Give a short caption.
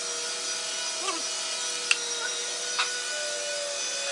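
Steady hum of workshop machinery, with a few short sharp clicks and taps as filler paste is worked onto a hardwood board with a wooden stick.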